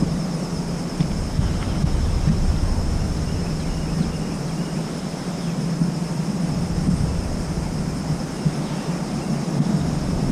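Insects chirping steadily in a continuous high, pulsing chorus, with a few faint clicks scattered through it.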